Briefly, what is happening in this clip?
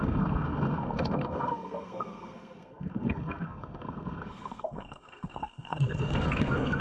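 A diver breathing, heard through an underwater camera.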